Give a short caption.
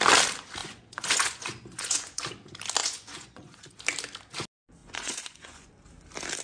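Slime pressed by hand through a wire grid, making loud wet crackling and popping.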